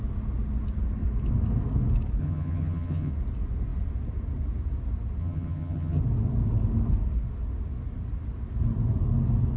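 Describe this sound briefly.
A car driving along a road.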